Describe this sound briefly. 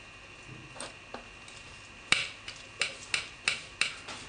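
Stainless steel juicer parts clinking and clattering as they are handled and fitted together: many short metallic knocks and scrapes with a light ring, coming in bursts.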